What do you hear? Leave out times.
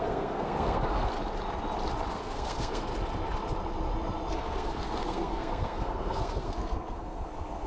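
Wind buffeting the microphone on a moving electric bike, over a steady low rumble with frequent small knocks and rattles from riding over a rough trail.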